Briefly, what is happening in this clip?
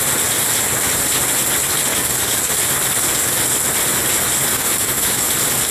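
Heavy rain falling steadily on a balcony's glass railing and deck: a dense, even hiss with scattered drop ticks.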